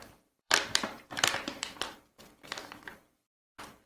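Crinkling of a plastic bag of sour gummy candies, handled and rummaged in, in several short bursts with a brief pause in the second half.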